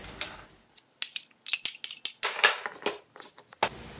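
Blueberries and pomegranate seeds dropping into a glass swing-top bottle: an irregular run of light clicks and taps against the glass, starting about a second in and stopping shortly before the end.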